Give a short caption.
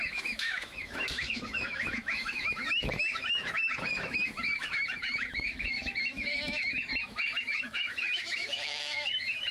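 A flock of young ducks and geese calling without pause: a dense, rapid run of high peeping, with now and then a lower call.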